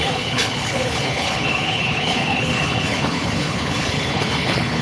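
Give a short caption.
Steady low rumble of road traffic, with faint high tones above it.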